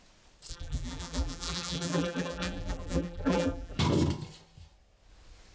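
Quick scratchy rubbing strokes for a few seconds, then one loud, dull wooden-sounding thump about three and a half seconds in.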